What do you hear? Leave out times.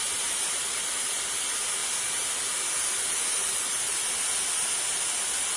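Vacuum-forming equipment running: a steady rushing air hiss from its motor.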